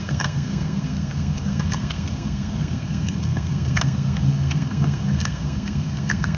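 Laptop keyboard keys tapped in scattered, irregular single strokes, about a dozen over several seconds, as a MAC address is typed into a web form, over a low steady room hum.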